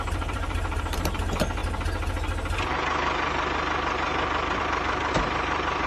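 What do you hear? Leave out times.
Tractor engine running steadily at idle, a sound track laid over toy tractor footage.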